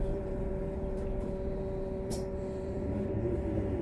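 Trolleybus interior: a steady hum with two held tones over a low rumble, with a short hiss about two seconds in.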